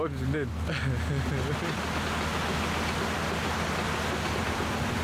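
Steady rush of water pouring through and over the upper lock gates into the lock chamber. Under it is the constant low hum of the narrowboat's BMC 1.5 diesel engine idling.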